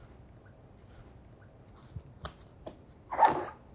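Cardboard box lid being lifted open by hand: a few light clicks and taps in the second half, then a short rustle of cardboard.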